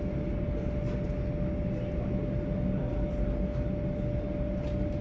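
Steady low rumble of a Boeing 737-800's cabin, with a constant mid-pitched whine held through it.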